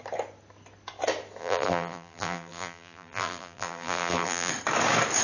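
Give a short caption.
A plastic pull-cord manual food chopper being worked: a few clicks and knocks as the lid goes onto the bowl.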